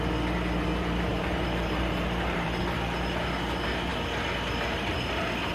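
Steady drone of heavy industrial machinery running: a constant low hum over an even wash of mechanical noise, unchanging throughout.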